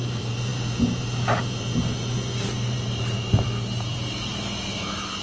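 Steady low electrical hum that eases off a little past the middle, with a few short knocks and bumps from the phone being handled as it is carried.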